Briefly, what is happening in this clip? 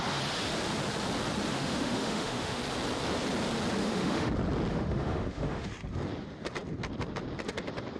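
Freefall wind rushing loudly over the camera microphone during a skysurf jump.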